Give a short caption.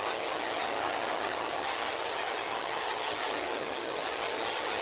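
New York City subway R62A train pulling into an underground station. Its wheels rumble and clatter over the rails as the cars pass, and a whine falls in pitch as it slows.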